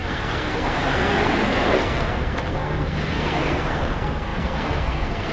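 Surf washing onto the beach, swelling and easing, with a low rumble of wind on the microphone.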